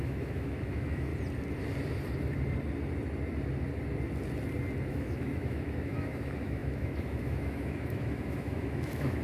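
Steady low rumble of outdoor background noise, even in level throughout, with no distinct events standing out.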